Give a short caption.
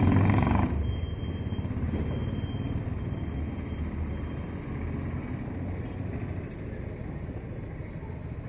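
Street traffic at an intersection: the engines of passing vehicles.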